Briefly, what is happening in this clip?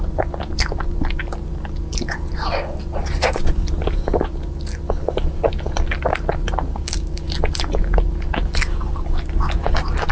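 Close-miked eating of a strawberry crepe cake: biting and chewing with many small mouth clicks throughout, picked up by a clip-on microphone, over a steady low hum.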